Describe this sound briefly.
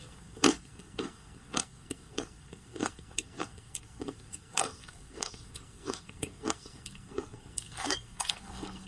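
Close-up crunching and chewing of dry chunks of edible clay.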